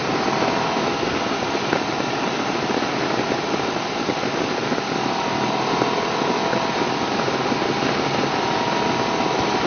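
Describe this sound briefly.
Can-Am Ryker three-wheeled motorcycle's engine running steadily at cruising speed, under a haze of wind and road noise on the bike-mounted microphone.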